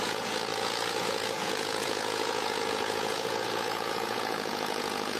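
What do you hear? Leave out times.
Mahindra Arjun Novo 605 tractor's diesel engine running steadily under load while pulling a tine cultivator through the soil, its pitch rising and falling slightly.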